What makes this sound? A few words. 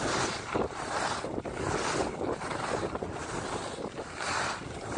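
skis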